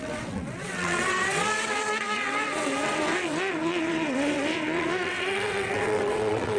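Engine of a small off-road racing vehicle revving hard as it races over the dirt track, its pitch rising and falling with the throttle. It gets louder about half a second in.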